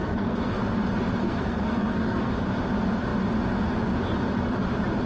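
Steady low hum and rumble of an idling car, heard from inside the cabin.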